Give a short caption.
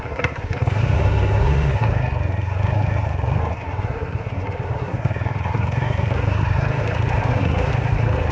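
BMW R80RT's air-cooled flat-twin engine running under way, heard from the rider's position.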